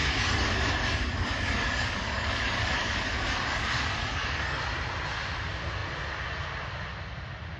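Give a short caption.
Twin-engine Swiss jet airliner rolling along the runway after landing.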